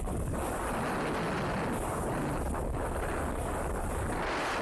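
Speedboat running fast: wind buffeting the microphone and rushing water from the wake, over the low rumble of the boat's engine.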